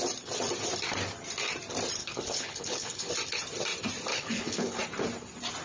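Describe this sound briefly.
Hand mixing dry pickle ingredients with salt in a metal pot: irregular rustling and crunching.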